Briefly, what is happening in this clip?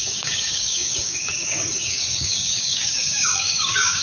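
Forest ambience: a steady high drone of insects.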